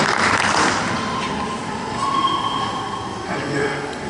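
Applause from a gathering, fading out about a second in, then quieter room sound with faint voices.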